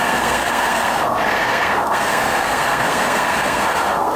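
A steady, even outdoor background hiss with no distinct sound standing out.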